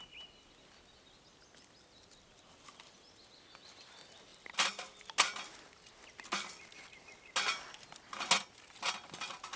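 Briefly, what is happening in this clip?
Clinks and knocks of a Bushcraft Essentials folding metal bushbox stove being handled and set on the forest floor.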